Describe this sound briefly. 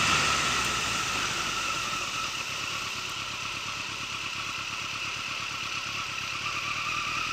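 Motorcycle riding along at steady speed: engine and a steady rush of wind, with a constant whine.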